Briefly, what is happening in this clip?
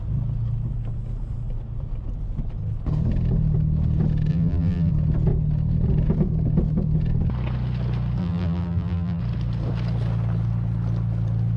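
Off-road truck engine running steadily at low trail speed; its hum shifts to a new pitch a few times.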